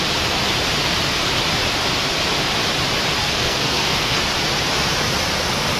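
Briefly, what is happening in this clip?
Mountain stream rushing in small cascades over boulders, a steady loud roar of falling water.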